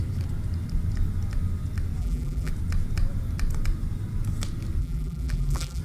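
A stylus tapping and stroking on a tablet's writing surface during handwriting: a run of light, irregular clicks, with a slightly longer scratch near the end, over a steady low hum.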